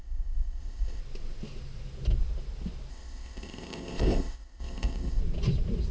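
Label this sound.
car door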